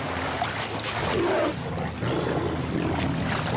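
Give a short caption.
Churning river water and heavy splashing as animals thrash through a fast current.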